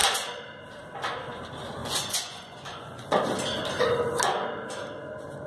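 Metal clinks and rattles from hand tools and the disconnected motor wire leads knocking against the sheet-metal top and fan grille of an outdoor condenser unit. There are about six separate clinks, spread out at irregular intervals.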